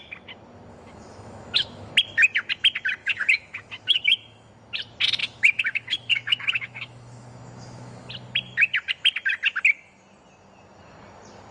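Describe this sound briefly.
Bulbul lure calling.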